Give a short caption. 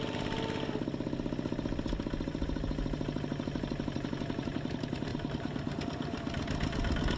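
Kubota two-wheel walking tractor's single-cylinder diesel engine chugging steadily as it pulls a loaded trailer through a muddy field, its note shifting several times as the throttle and load change.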